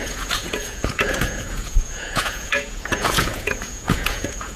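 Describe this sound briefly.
Jungle ambience: a steady high-pitched insect drone under many irregular light clicks and pattering taps, with a few short low animal notes.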